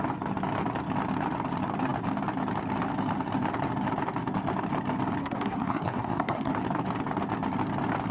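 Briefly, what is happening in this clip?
Supercharged nitro-burning dragster engine running at a loud, steady idle.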